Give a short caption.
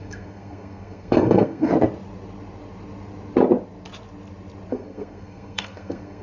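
Clunks and knocks of kitchen handling on a counter: a glass olive oil bottle being put down and chicken being worked on a plastic cutting board.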